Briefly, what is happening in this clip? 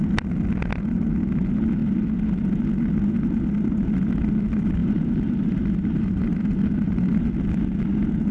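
Steady rumble of wind and tyre noise on a handlebar-mounted action camera on a moving time-trial bicycle.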